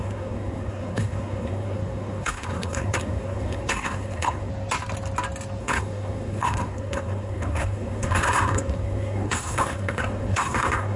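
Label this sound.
golf club strikes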